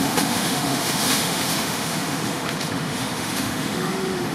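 Steady outdoor background noise with a few faint clicks.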